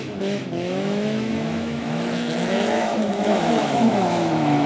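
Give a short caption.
Suzuki Swift racing car engine revving hard.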